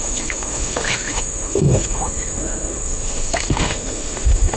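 Small canal boat being paddled with a wooden paddle: soft splashes and occasional knocks of the paddle against the hull, the loudest a dull thump about one and a half seconds in. A steady high insect drone runs underneath.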